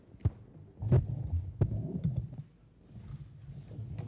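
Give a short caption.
Microphone handling noise: low rubbing rumbles and several sharp knocks as a microphone is picked up and set in place.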